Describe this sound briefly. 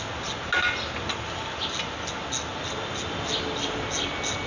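Hand tools and bolts being worked on a Kubota tractor's rear axle housing: faint ticking and handling noise over a steady background.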